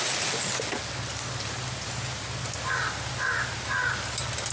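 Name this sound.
fish scaling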